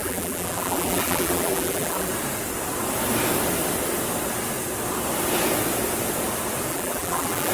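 Concept2 rowing machine's air-resistance flywheel fan whooshing, swelling with each drive stroke about every two seconds at a rate of about 28 strokes a minute.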